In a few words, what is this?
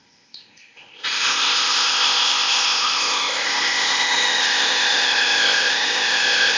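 chainsaw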